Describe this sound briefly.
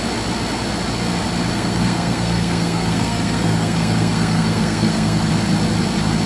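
Steady engine-like rumble and hiss.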